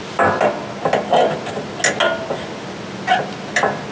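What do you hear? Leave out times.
Irregular clicks and light metallic knocks of brass pipe fittings being handled and pushed onto a small engine's carburetor intake, some with a short ring.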